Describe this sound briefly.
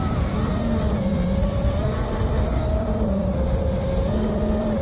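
FPV quadcopter's electric motors and propellers whining steadily in flight, the pitch wavering up and down with throttle.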